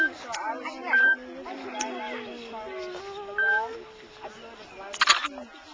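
A whistle blown in three short toots, each a single steady high note: one at the start, one about a second in, and one just before four seconds. A short, loud rush of noise follows about five seconds in.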